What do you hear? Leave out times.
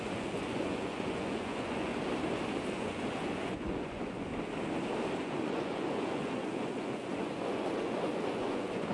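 Small choppy waves of a lagoon washing steadily onto a shingle shore.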